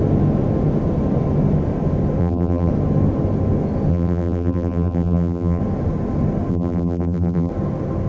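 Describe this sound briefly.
Dark ambient drone.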